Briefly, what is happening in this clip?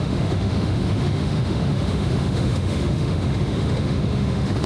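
Embraer E190 airliner's twin turbofan engines at takeoff power, heard from inside the cabin as a steady low rumble, with the jet rolling and gathering speed down the runway.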